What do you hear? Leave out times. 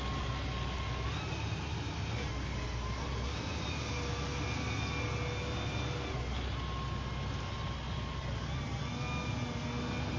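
Hitachi ZX140W-3 wheeled excavator's diesel engine running steadily as the machine drives and turns.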